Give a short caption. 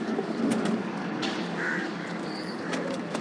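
A flock of rock pigeons cooing continuously while feeding, with many sharp taps of beaks pecking grain on the ledge.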